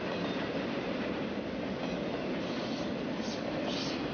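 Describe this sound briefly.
Double-stack intermodal freight train rolling past close by: the steady, loud rolling noise of steel wheels on rail as the container-laden well cars go by.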